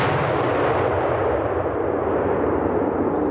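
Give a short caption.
Large firework shells exploding. A short hiss cuts off.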